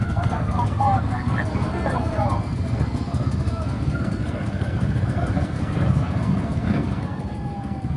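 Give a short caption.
A siren wailing.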